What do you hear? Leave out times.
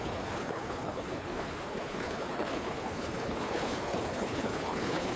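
Heavy surf breaking and gale-force wind blowing over the sea, with wind buffeting the microphone.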